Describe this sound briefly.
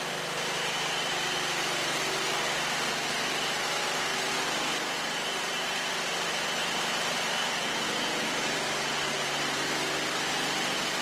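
Gasoline-engine EDCO concrete floor grinder running steadily as its disc grinds a concrete floor: a constant engine note under a steady high whine and hiss.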